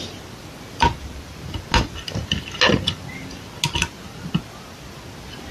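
Handling noise: a few light, sharp clicks and knocks, roughly one a second, with faint hiss between.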